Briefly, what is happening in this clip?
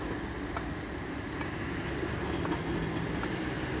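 Busy city street traffic: a steady mix of engine and tyre noise from passing road vehicles.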